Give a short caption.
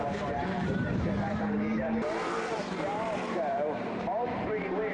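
Racing touring cars passing one after another, their engines revving hard with pitch climbing and falling through gear changes and braking for the corners.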